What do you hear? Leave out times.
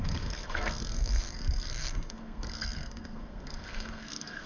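Spinning reel being cranked to bring in a hooked smallmouth bass, its gears ticking and clicking quickly.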